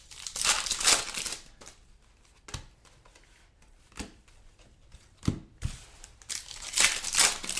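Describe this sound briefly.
Trading cards being flipped and slid across one another, with a few light taps.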